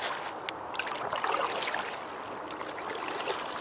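Water splashing and trickling around a moving canoe, with three sharp clicks, the loudest near the end.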